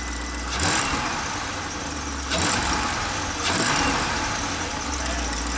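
2000 Chevrolet Corvette C5's LS1 V8 running at idle with three quick blips of the throttle, still misfiring.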